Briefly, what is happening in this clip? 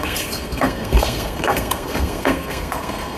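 Table tennis rally.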